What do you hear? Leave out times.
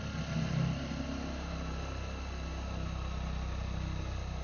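Belt-driven electric motor of a modified Dremel WorkStation 220 drill stand running steadily with a low hum and faint high whine, while a small bit drills into MDF board.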